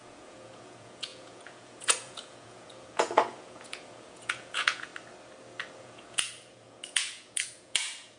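Crab claw shells being cracked open by hand and with a metal crab cracker: a run of sharp cracks and clicks, loudest about three seconds in, with a quick cluster of them near the end.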